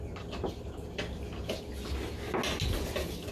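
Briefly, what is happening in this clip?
Light clicks and knocks of small plastic containers and a mixing bowl being handled on a tabletop.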